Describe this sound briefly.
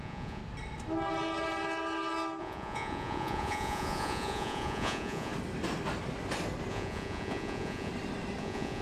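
A Norfolk Southern GE AC44C6M diesel-electric locomotive's multi-chime air horn sounds at a grade crossing: it finishes one blast, gives a short blast.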